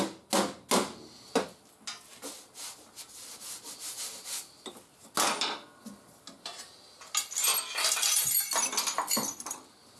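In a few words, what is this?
hammer, grinder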